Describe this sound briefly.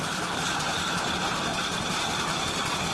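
Steam showman's engine running along a road: a steady, dense mechanical noise that holds at an even level without pauses.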